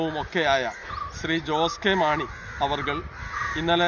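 A man speaking Malayalam in continuous, steady talk.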